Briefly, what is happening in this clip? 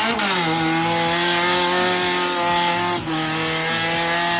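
Honda Civic four-cylinder engine held at high revs during a burnout, with the spinning tyres screeching.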